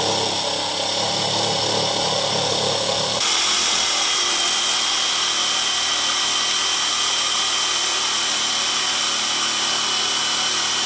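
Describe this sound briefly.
Fiolent 720 W electric jigsaw cutting through old dry wooden boards.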